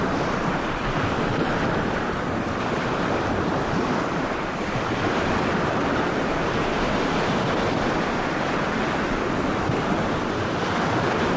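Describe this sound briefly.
Ocean surf: waves breaking and washing continuously.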